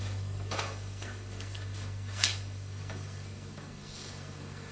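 Steady low electrical hum, with a few soft clicks and two short breathy sniffs near the end, as a speaker pauses, apparently composing himself.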